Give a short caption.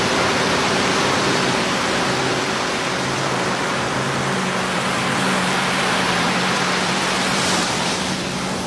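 Ocean surf breaking and washing up at close range: a steady rush of water, with a faint steady low hum underneath.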